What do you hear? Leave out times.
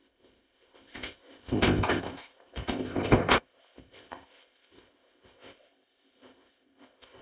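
Bar clamps, the plywood bending form and a bent wooden strip being handled.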